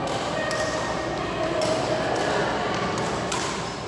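Badminton rackets striking a shuttlecock in a rally: several sharp strikes a second or so apart, the loudest about three and a half seconds in, over a steady background of noise from the sports hall.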